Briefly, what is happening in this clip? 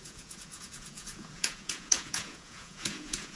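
A small stiff brush scrubbing out the groove of a chainsaw guide bar to clean the track.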